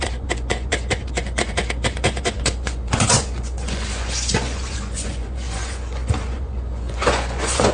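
Kitchen scissors snipping through clear ribbed plastic shelf liner in a fast run of clicks, then the scissors set down on the countertop with a knock about three seconds in. After that the cut plastic sheet rustles as it is handled and lifted, over a steady low hum.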